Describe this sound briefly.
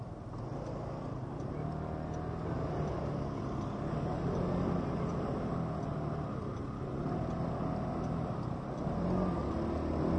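Motor vehicle engine running.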